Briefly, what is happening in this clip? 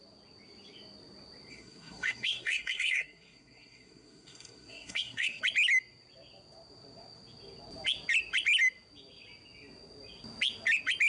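Red-whiskered bulbul singing.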